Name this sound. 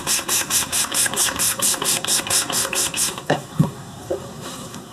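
spray bottle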